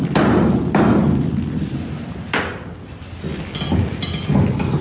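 Several sharp knocks that ring and echo inside an empty steel shipping container, loudest in the first three seconds and fainter near the end, from a worker unfastening the car's tie-downs on the container floor.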